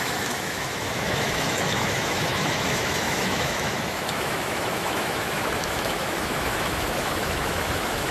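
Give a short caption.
Shallow mountain stream running fast over rocks and stones.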